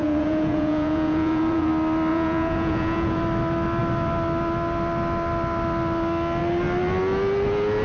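Honda CBR1000RR-R SP superbike's inline-four engine running at steady high revs under way, its pitch climbing slowly. It then rises faster for a second or so before dropping abruptly near the end.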